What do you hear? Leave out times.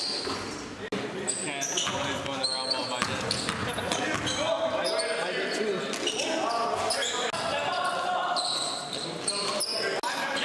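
Live sound of an indoor basketball game: a basketball bouncing on the gym floor, short high squeaks and players' voices, all echoing in the hall.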